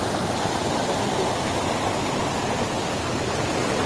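Rain-swollen floodwater rushing and spilling over a low bank in a small cascade: a steady, even rush of water.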